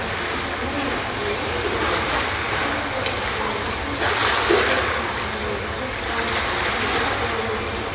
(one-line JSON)
{"title": "budapest, dandár gyógyfürdő, thermal bath", "date": "2010-02-12 18:40:00", "description": "inside a traditional hungarian thermal bath, some water splashes and conversations plus the hum from the heating\ninternational city scapes and social ambiences", "latitude": "47.48", "longitude": "19.07", "altitude": "105", "timezone": "Europe/Berlin"}